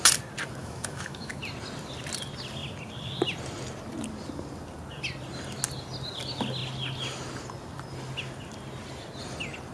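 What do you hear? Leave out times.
Cooked California pink crab shell crackling and snapping as it is broken apart and the meat picked out by hand, in scattered sharp clicks. Birds chirp now and then in the background.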